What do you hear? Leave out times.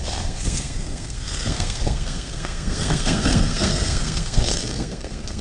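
A large ground-meat patty sizzling on a wire grill over hot charcoal.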